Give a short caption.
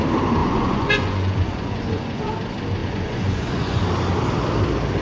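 Street traffic.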